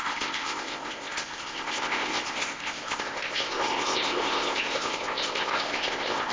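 Drum turning in a homemade welded steel A-frame stand, its gritty contents tumbling with a steady crackling hiss full of fine ticks.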